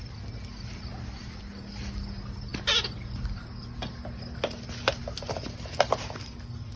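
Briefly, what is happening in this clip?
A puppy's paws and trailing leash clicking and scraping on concrete patio pavers in short, scattered ticks.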